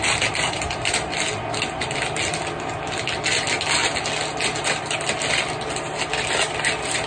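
Rapid, irregular small plastic clicks and crackles, from a plastic-wrapped pop-it fidget toy and its packaging being handled.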